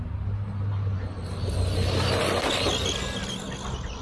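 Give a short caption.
Brushed 390-size electric motor and drivetrain of a 1/14-scale RC pickup truck running as it accelerates across grass.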